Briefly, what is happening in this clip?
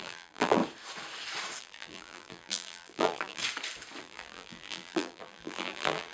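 Brown paper bag crinkling and rustling in the hands, in irregular bursts with a few sharper crackles.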